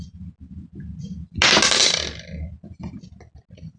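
A tossed five pence coin landing on a hard surface and rattling for about half a second, about one and a half seconds in.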